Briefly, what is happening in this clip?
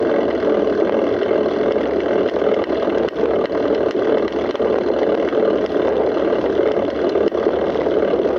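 Steady, even rush of wind and tyre noise picked up by a bicycle-mounted camera while riding on a paved road, with no breaks or distinct events.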